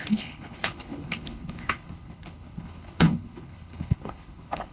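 Scattered light clicks and taps from handling a plexiglass sheet and window tint film, with one louder knock about three seconds in.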